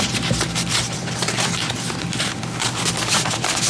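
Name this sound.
paper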